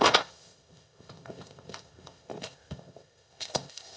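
Bar clamps being released and taken off a freshly glued wooden laptop stand on a workbench: a loud clack and clatter at the start, then scattered light clicks and knocks of clamp parts and wood, with a few sharper knocks near the end.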